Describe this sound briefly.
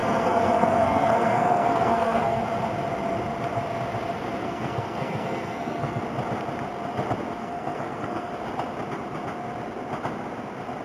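Coupled E5 and E3 series Shinkansen trainsets running past and moving away, with a steady high whine over the rail noise.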